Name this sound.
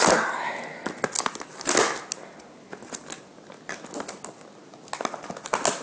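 packaging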